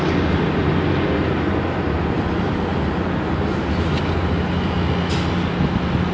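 Steady low rumble of city noise, a constant hum and hiss with a few faint, brief high squeaks.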